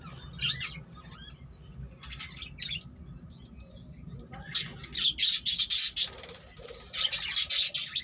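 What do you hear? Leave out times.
A flock of budgerigars chirping and chattering.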